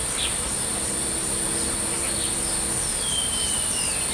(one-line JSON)
{"title": "頂草楠, 埔里鎮桃米里 - Bird sounds", "date": "2016-06-07 11:38:00", "description": "Bird sounds, Insect sounds\nZoom H2n MS+XY", "latitude": "23.94", "longitude": "120.91", "altitude": "573", "timezone": "Asia/Taipei"}